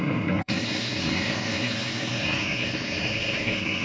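Hydraulic pipe-cutting chainsaw rig running with a steady mechanical drone, briefly cut off for an instant just under half a second in, then carrying on with more hiss.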